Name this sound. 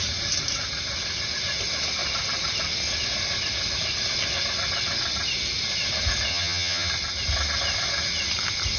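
plastic packet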